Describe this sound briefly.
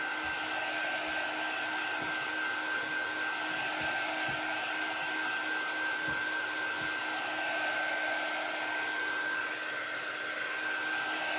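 Handheld craft heat tool running, blowing steadily with a high-pitched whine, drying freshly applied chalk paste. Its rush swells and eases slightly as it is swept over the piece.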